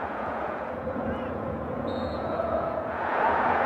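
Steady stadium crowd noise with a short, high referee's whistle blast about two seconds in. The crowd swells near the end.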